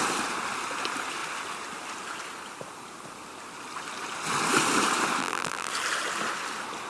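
Sea water washing and rushing, swelling at the start and again about four and a half seconds in, then fading away.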